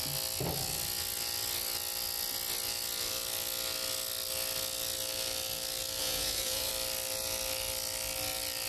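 Corded electric dog-grooming clippers running with a steady buzz as they shave a puppy's body coat.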